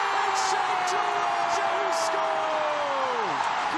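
Stadium crowd cheering a goal, under a commentator's long drawn-out shout held on one pitch that drops away near the end.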